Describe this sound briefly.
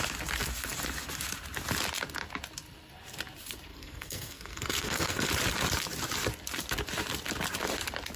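MRE packaging crinkling and rustling as it is handled: a clear plastic bag and paper and foil ration packets.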